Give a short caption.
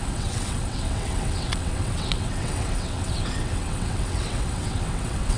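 Domestic cat chewing a slice of white bread: faint, scattered small ticks over a steady low background noise.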